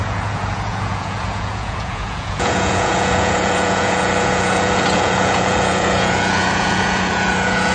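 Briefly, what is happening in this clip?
An engine running steadily with a low, even hum.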